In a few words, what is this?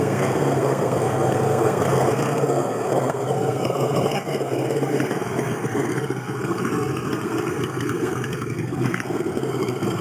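motorcycle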